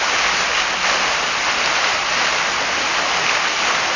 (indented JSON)
{
  "title": "Bassin square Fleuriot de l'Angle",
  "date": "2011-03-26 14:11:00",
  "description": "Square Fleuriot de lAngle à Nantes ( 44 - France )\nBassin jet vertical",
  "latitude": "47.21",
  "longitude": "-1.56",
  "altitude": "15",
  "timezone": "Europe/Paris"
}